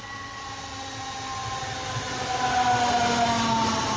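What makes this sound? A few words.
train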